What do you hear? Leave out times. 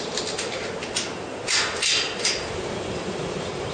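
Metal hardware on a galvanized tube farm gate clinking and rattling as the gate is fastened at its post.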